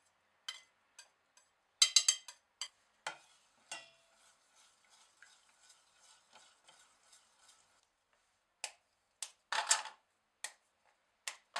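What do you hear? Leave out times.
A run of sharp snaps, clicks and knocks as dark chocolate bars are broken into pieces that drop into a bowl.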